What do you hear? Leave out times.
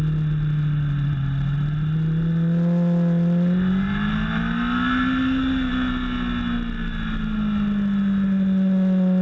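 Motorcycle engine heard from its own onboard camera, with no break.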